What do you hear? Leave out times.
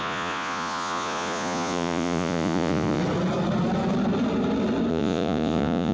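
HAL Tejas fighter's single GE F404 turbofan running loudly and steadily.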